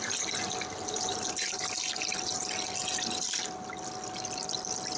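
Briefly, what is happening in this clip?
Water splashing and trickling while raw chicken pieces are washed by hand, with irregular small splashes and drips.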